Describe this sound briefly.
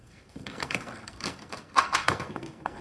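A marble rolls and knocks its way down cardboard chutes.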